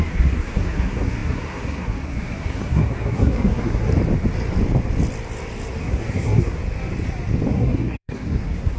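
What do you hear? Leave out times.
Wind buffeting the microphone in uneven low rumbling gusts over a steady outdoor hiss.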